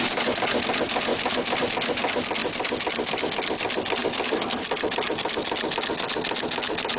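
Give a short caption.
Universal Instruments 6241B axial sequencer-inserter running, a fast steady rhythm of mechanical clacks as it inserts axial-lead components into a circuit board.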